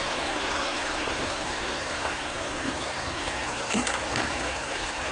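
Mountain stream rushing over boulders, a steady rush of water, with a few short sharp clicks about four seconds in.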